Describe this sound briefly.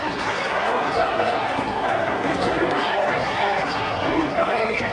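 Gym sound of a live basketball game: the ball bouncing on the hardwood court and players' sneakers squeaking, under steady shouting and chatter from a crowd in the stands.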